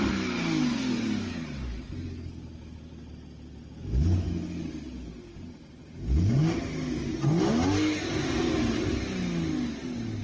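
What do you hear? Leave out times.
2013 Porsche Cayman's 2.7-litre flat-six being revved while stationary.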